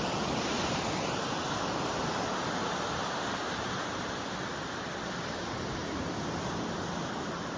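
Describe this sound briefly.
Ocean surf breaking and washing up a beach, a steady rush of noise from the waves.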